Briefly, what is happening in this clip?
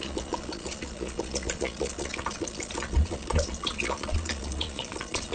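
Pine-Sol cleaner poured from its plastic bottle onto sponges in a plastic basin, with liquid sounds and scattered clicks from handling the bottle and its flip cap.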